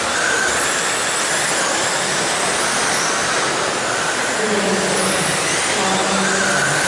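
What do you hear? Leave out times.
Several RC dirt oval sprint cars with 13.5-turn brushless electric motors racing: a steady mix of motor whine and tyres hissing on the dirt, with faint whines that come and go as cars pass.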